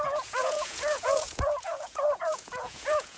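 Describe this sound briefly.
Beagles baying on a rabbit's track: a run of short, repeated hound calls, overlapping and going on with only brief pauses, the sound of the pack giving tongue as it trails the running rabbit.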